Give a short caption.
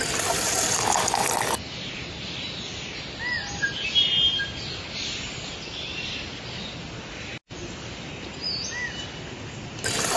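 Small birds chirping and calling over a steady outdoor background hiss.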